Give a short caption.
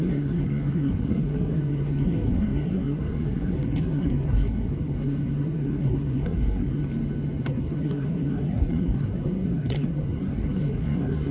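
Cabin noise inside a taxiing Boeing 737-800: a steady low drone from the CFM56-7B engines at taxi power over a low rumble, with a few light clicks.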